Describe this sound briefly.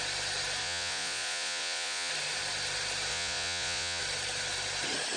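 Electric drill spinning up, running steadily as its bit bores a small clip hole through the car's plastic front bumper.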